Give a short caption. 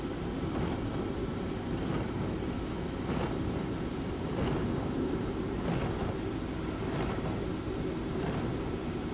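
Rain hitting a moving car's windshield and roof, heard from inside the cabin over a steady low rumble of tyres on wet road and the engine.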